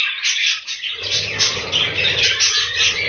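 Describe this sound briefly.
A flock of budgerigars chattering and chirping continuously in a dense, fast warble, with wing flutters as birds fly between perches and the seed dish.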